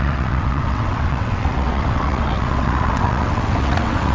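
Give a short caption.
Outdoor traffic noise.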